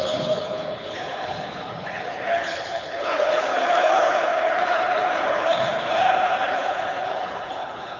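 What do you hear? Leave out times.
A basketball dribbled and bouncing on a hardwood court during play, with players' shouts and calls echoing in a large gym.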